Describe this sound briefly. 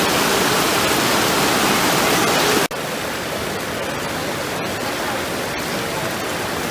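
Mountain creek rushing over rocks and small cascades, a steady wash of water.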